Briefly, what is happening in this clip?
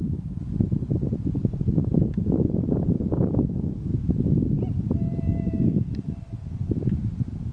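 Wind buffeting the microphone on an exposed mountain snow slope: a loud, uneven low rumble that rises and falls in gusts.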